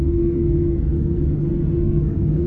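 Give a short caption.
Cabin drone of a Boeing 737-800 taxiing, heard from inside the cabin: its CFM56-7B engines at taxi power and the rumble of the airframe rolling.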